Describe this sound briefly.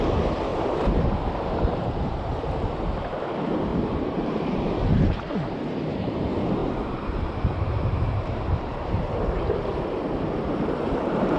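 Surf washing in around the wader's legs with waves breaking, and wind buffeting the microphone in rumbling gusts.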